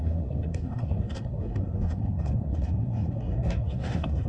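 Eating sounds in a car: scattered small clicks and scrapes of utensils and takeout containers, with chewing, over a steady low rumble in the cabin.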